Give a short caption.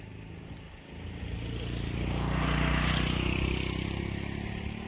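A motor vehicle passing close by.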